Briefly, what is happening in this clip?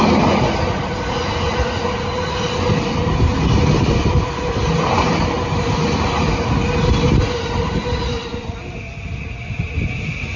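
Electric commuter trains running past at a station.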